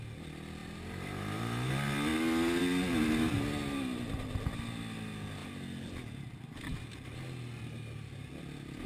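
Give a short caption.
TM supermoto motorcycle engine heard from the rider's helmet camera, revving up hard and dropping off again and again as the bike accelerates out of corners and slows into them.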